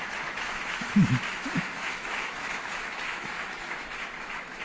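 Audience applauding in a steady, dense wash of clapping.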